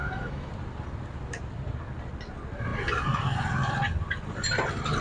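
Road and traffic noise heard during a ride, with wind buffeting the microphone and scattered clicks, and a few brief high ringing tones near the end.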